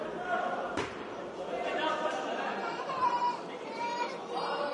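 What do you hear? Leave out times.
Several people talking and calling out at once.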